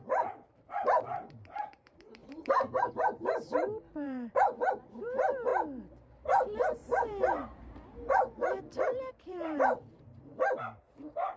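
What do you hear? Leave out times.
Dogs barking in quick volleys throughout, mixed with a few higher yelps that slide down in pitch.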